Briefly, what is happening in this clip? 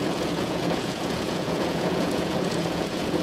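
Steady rain falling, an even continuous hiss with no thunder.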